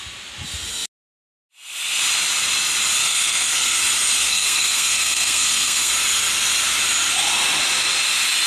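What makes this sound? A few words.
hiss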